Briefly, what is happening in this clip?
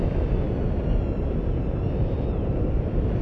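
Loud, steady wind rushing over the microphone of a selfie-stick camera on a tandem paraglider in flight.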